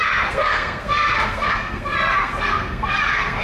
Près de la cour de récréation de l'école primaire Waldeck Rousseau beaucoup de cris d'enfants comme toujours dans ces lieux.